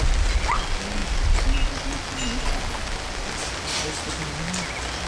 Dürnstein, Österreich - Alter Klosterkeller
at an inn, shortly before dinner's to arrive. I love the choir pieces made by human voices talking to each other leisurely.